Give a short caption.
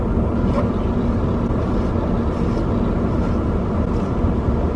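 Steady hum and rush inside a parked car's cabin, with a faint steady drone under it, and a few faint sips through a drinking straw.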